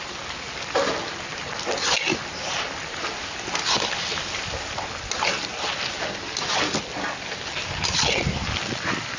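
Thick cabbage, potato and brinjal curry being stirred and scraped in a large wok, about seven wet, squelching strokes at uneven intervals over a steady hiss.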